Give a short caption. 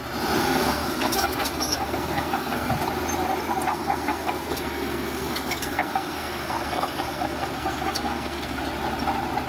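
Heavy diesel engine of an earth-moving machine running steadily, with scattered metal clanks and rattles.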